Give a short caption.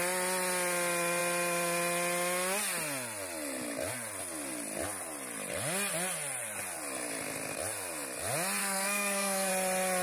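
Stihl MS 462 two-stroke chainsaw cutting through a log, held mostly at full throttle.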